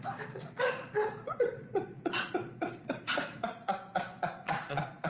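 A man laughing hard: a quick run of short ha-ha bursts, about three or four a second.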